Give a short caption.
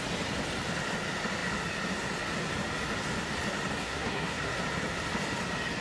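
Freight train of covered hopper wagons passing close by on the rails.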